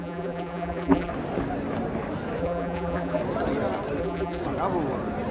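Indistinct shouts and chatter of players and spectators at an open-air rugby sevens match, over a steady background din, with one short loud sound at the very start.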